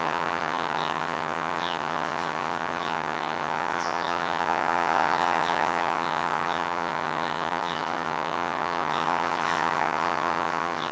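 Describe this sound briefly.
City street ambience.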